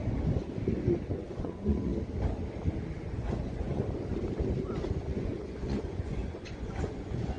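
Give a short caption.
South Western Railway Class 450 Desiro electric multiple unit passing alongside the platform: a steady rumble with the wheels clicking irregularly over rail joints.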